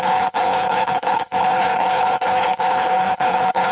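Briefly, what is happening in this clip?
Polly Trojan 5-inch gauge model steam locomotive chassis running on compressed air, its wheels and rods spinning freely off the track.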